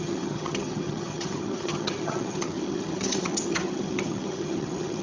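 Light, scattered clicks and taps of a disassembled keyboard's plastic frame, membrane sheet and rubber key domes being handled, about seven in all, bunched around the middle, over a steady low hum.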